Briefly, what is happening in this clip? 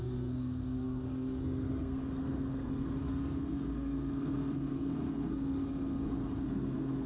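Lambretta scooter's two-stroke racing engine running hard at high revs, heard from onboard under steady wind rush.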